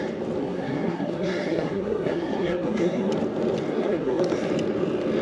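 Steady low rumble of riding a bicycle along a road: wind and road noise on the microphone.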